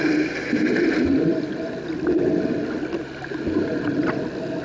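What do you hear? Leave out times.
Muffled underwater sound through a camera's waterproof housing: water sloshing and rumbling around waders' legs under an on-off drone.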